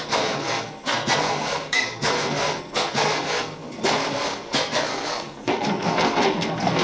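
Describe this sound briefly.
1903 40 hp Union stationary gas engine running, with a fast, regular mechanical clatter of clicks.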